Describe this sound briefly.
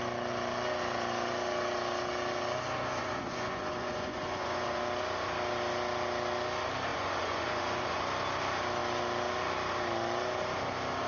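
Bucyrus-Erie 20-H excavator's Detroit Diesel 4-71 two-stroke engine running steadily under working load while the machine digs, swings and dumps. Its pitch shifts slightly now and then.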